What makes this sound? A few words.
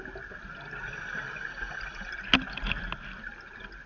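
scuba regulator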